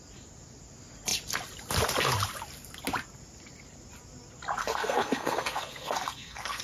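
Irregular splashing and sloshing of shallow river water as a man stands in the shallows handling a fishing line: a few sharp splashes starting just over a second in, then a longer stretch of sloshing in the second half.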